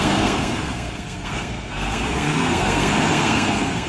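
A bus's diesel engine running with a low, steady rumble while the bus is stuck in mud.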